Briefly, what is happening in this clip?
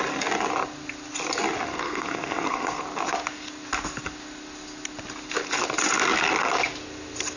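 Plastic ball-track cat toy with a corrugated cardboard scratch pad rattling in repeated bursts as a kitten paws at it and climbs on it.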